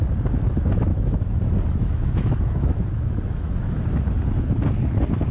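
Road noise from a 2006 Ford F-150 pickup driving on a gravel road: a steady low tyre rumble with irregular crackles and ticks from the gravel, and wind buffeting the microphone.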